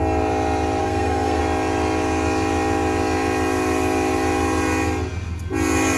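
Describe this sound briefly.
Diesel locomotive's air horn sounding the grade-crossing signal.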